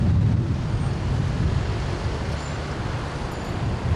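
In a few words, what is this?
traffic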